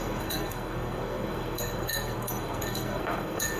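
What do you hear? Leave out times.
Food bowl clinking as a puppy eats from it.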